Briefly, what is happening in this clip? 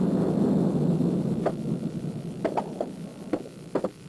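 Skateboard wheels rolling with a rumble that fades away. Sharp clacks of the board hitting the ground punctuate it.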